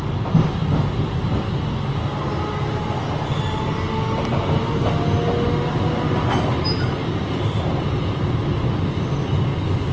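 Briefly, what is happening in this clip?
Passenger train running along the track: a steady rumble.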